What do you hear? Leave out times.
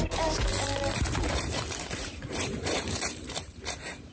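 A dog digging with its front paws in dry dirt and pine needles: faint scratching and scraping in short irregular spells.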